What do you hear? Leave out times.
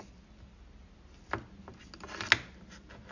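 A cockatoo handling a plastic pen on a desk, knocking and clicking it against the desk and paper.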